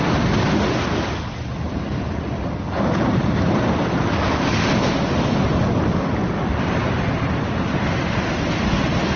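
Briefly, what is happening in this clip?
Atlantic Ocean surf breaking and washing up a sandy beach, the sound swelling and fading as each wave comes in.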